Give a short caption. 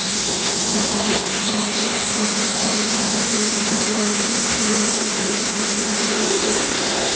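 GT6/12 steel wire straightening and cutting machine running: a steady mechanical hum with a high-pitched hiss over it.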